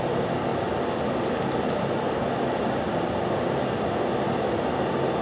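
Steady rushing background noise at an even level, with a short run of faint metallic ticks about one and a half seconds in from a torque wrench ratcheting on the clutch cover bolts.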